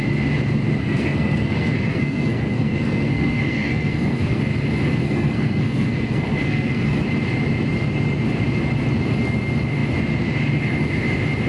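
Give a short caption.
Steady running noise of an N700A Shinkansen at speed, heard inside the passenger cabin: a dense low rumble and rush, with a thin steady high tone over it.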